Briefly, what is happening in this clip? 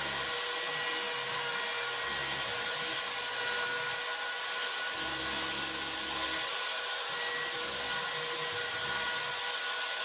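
Wood router running as the spindle of a home-built CNC machine, with a steady high whine, while its bit carves into the board. Low rumbles of the cut come and go as the bit moves through the material.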